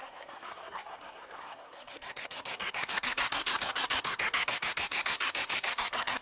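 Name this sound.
radio static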